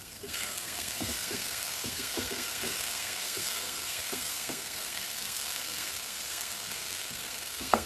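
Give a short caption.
Diced raw banana and potato frying in oil in a kadai, sizzling steadily while a wooden spatula stirs them.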